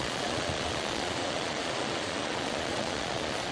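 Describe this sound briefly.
Steady outdoor background hiss with light wind rumbling on the microphone; no distinct sound stands out.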